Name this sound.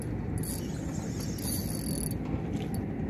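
fishing reel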